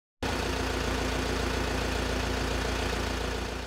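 Police van's engine idling steadily with a low hum, cutting in abruptly about half a second in and easing off slightly near the end.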